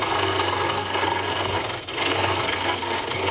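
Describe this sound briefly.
A drill press motor runs briefly.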